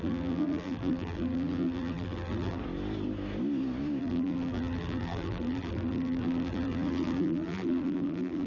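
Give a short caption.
Enduro motorcycle engine being ridden hard, its pitch rising and falling continually with the throttle, with a few short knocks along the way.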